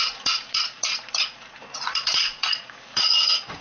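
A metal utensil clinking against a bowl in a run of quick, ringing strikes, about four a second at first. After a short pause come a few more, with the loudest and longest ring near the end.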